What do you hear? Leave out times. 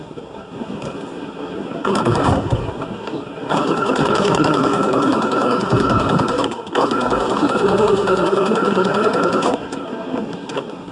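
Electric sewing machine stitching a seam.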